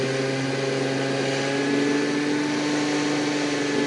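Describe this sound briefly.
Bedini window motor spinning, its magnet rotor and pulsed coil giving a steady whir with a hum of several tones.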